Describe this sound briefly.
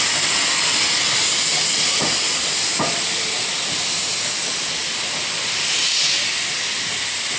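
GWR 1400 class 0-4-2T tank engine No. 1450 pulling away with its auto coach, cylinder drain cocks open: a loud, steady hiss of steam with a few clanks from the wheels and couplings.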